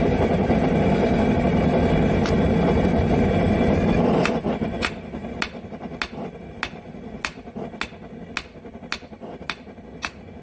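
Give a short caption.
A two-pound rounding hammer strikes hot square steel stock on an anvil, drawing out a fork tine.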